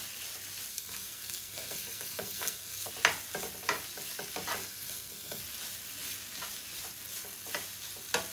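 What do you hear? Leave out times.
Potato and sweet-corn stuffing sizzling faintly in a nonstick frying pan while it is mixed by hand, with scattered light clicks and knocks against the pan.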